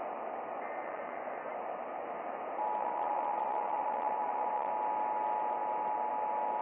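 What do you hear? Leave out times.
AM radio static from a Sangean portable radio's speaker.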